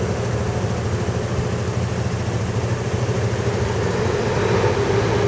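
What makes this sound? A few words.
road traffic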